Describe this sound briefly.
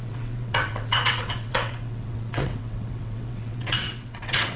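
Steel hex chisel bit clinking and knocking against the Bosch GSH 16 breaker hammer's tool retainer as it is fitted and seated by hand, with a steady low hum underneath.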